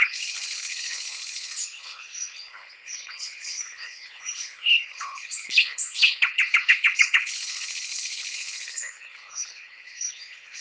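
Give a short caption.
Songbirds singing at dawn.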